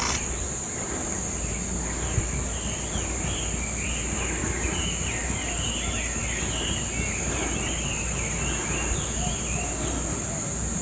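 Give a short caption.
Outdoor forest ambience: a steady, high-pitched insect drone.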